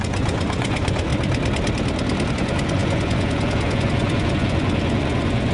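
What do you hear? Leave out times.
A small engine on a wooden boat running steadily, with a fast, even knock.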